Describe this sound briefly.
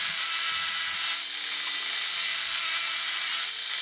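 Benchtop table saw running, its blade cutting through a wooden board.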